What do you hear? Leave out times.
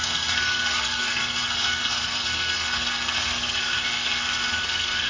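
Electric angle grinder with a thin-kerf cutting wheel running at speed against a steel wheel rim, a steady high whine.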